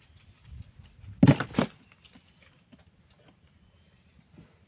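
Two quick, loud impacts about one and a half seconds in, over a low rumble and a steady high insect drone.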